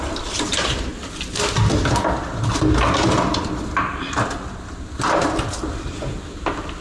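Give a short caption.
Irregular knocks, thumps and clatter inside a small open fishing boat as a freshly landed snook and the fishing gear are handled. Some are dull heavy thuds and others sharp knocks.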